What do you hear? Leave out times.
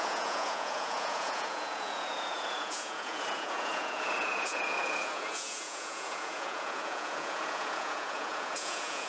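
Tatra 815 trial truck's diesel engine working hard under load as it crawls through deep mud.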